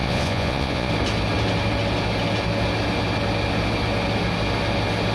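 Steady low mechanical hum of a machine running, with a couple of faint clicks about half a second and a second in.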